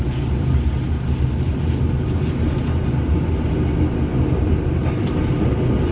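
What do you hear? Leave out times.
Metre-gauge passenger train running, heard from inside the carriage: a steady low rumble from the running gear, with a few sharp clicks from the wheels on the track.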